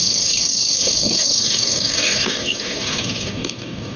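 Red squirrel's territorial rattle: a loud, high, rapid buzzing chatter that starts suddenly, runs about three and a half seconds and cuts off, part of a turf war over territory.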